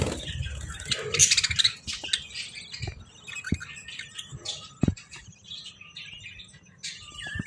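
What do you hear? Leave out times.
Budgerigars in a nest pot calling: loud harsh, hissy bursts, the typical begging calls of budgie chicks, with shorter chirps in between and a few soft knocks.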